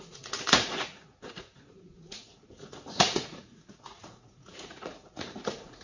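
Cardboard packaging being handled and pressed, with sharp crinkling clicks: two loud ones about half a second in and three seconds in, and a few smaller ones near the end.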